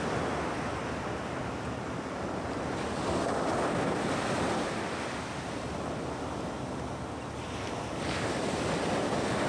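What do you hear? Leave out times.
Ocean surf breaking on the beach.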